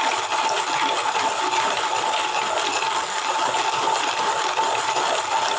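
Comandante manual coffee grinder being cranked steadily, its conical burrs crushing coffee beans: a continuous deep, gritty grinding with fine crackle.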